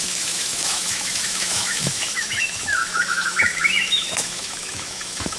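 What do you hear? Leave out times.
Rainforest ambience.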